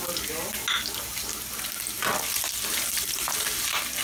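Diced pork and chopped garlic sizzling in a frying pan while a metal spoon stirs them, with a few sharp scrapes and clinks of the spoon against the pan.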